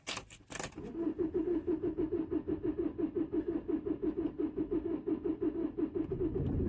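Vauxhall Combo common-rail diesel engine cranking on the starter motor with a steady rhythmic beat after a few clicks, then catching and starting near the end. It starts only with the EGR pipe plugged off, pointing to a faulty EGR valve letting in too much exhaust.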